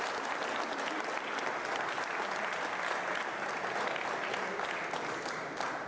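Audience applauding, a dense run of many hands clapping that eases off near the end.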